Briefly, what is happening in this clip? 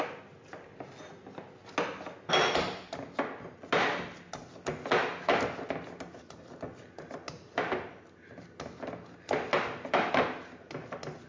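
Bread dough being kneaded by hand in a glass bowl, knocking and rubbing against the glass in a run of separate strokes.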